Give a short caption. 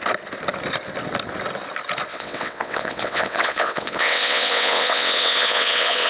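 Reciprocating saw cutting through a wooden utility-pole cross arm.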